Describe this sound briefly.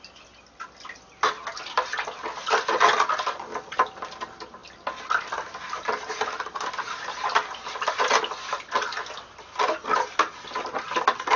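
Sanitizer crystals being stirred into warm water in a plastic bucket: swishing water and a stirrer scraping and clinking against the bucket.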